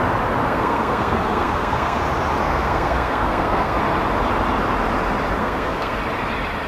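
Steam locomotives at a station platform: a steady rushing noise with no distinct exhaust beats, easing off slightly near the end.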